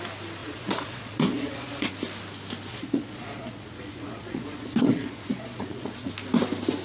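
A puppy scuffling with a plush toy on a laminate floor: faint scratching and scrabbling with a few soft thumps, the loudest about five seconds in.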